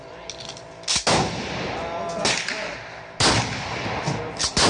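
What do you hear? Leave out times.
Remington 870 Wingmaster pump-action shotgun fired several times in succession, each report loud and sharp with a short echoing tail, with smaller sharp clacks between the shots.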